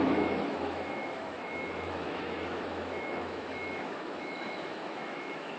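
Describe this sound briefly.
Steady background traffic noise.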